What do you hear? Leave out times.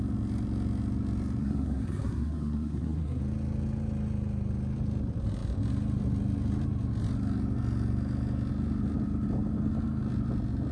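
ATV engine running steadily under load.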